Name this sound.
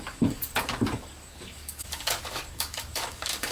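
chicken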